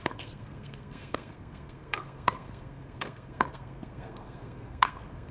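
Pickleball paddles striking a plastic pickleball in a quick rally: about seven sharp hits at uneven intervals, each with a brief ring, the loudest about five seconds in.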